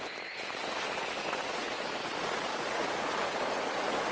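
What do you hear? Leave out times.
MFD Crosswind Nimbus Pro twin-motor electric RC plane in flight: a steady rush of airflow over the camera's microphone.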